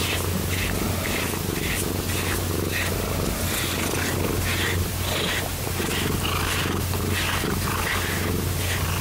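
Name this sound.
cat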